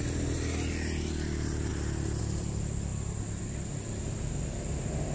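A motor vehicle's engine running, growing louder about half a second in and easing off after the middle.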